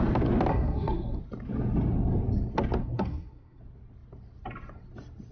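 A congregation shuffling and rustling as it settles into the pews, with scattered knocks and two sharp thuds about two and a half seconds in. It then falls to quiet room tone with a few faint clicks.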